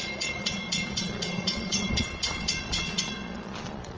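Railroad grade-crossing warning bell ringing rapidly, about four strikes a second, then cutting off near the end. A low steady hum runs underneath.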